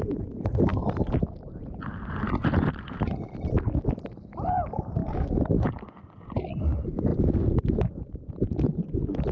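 A breaking wave and whitewater rushing and splashing over a camera at water level. The sound is uneven, swelling and dropping as the camera plunges through the foam, with a brief lull about six seconds in.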